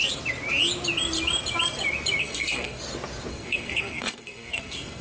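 Small birds chirping in a quick series of short, hooked chirps, with one short knock about four seconds in.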